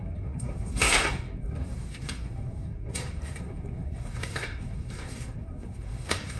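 A metal cash box being handled and paper banknotes rustled: scattered light clicks and rustles, with one louder scraping rustle about a second in, over a low steady hum.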